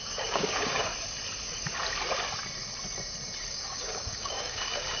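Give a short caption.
Water trickling and lapping around a small boat on a river.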